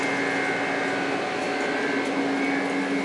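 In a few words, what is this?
machine hum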